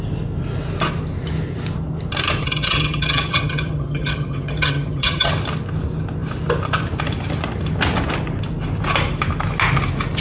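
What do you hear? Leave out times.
Scattered small clicks and metallic clinks of electrician's hand tools and copper house wire being trimmed, twisted and handled at a plastic switch box, over a steady low hum.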